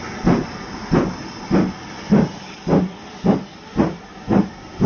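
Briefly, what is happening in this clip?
Steam locomotive pulling a train away from the platform: exhaust chuffs that quicken as it gathers speed, with the rumble of carriages rolling past growing underneath.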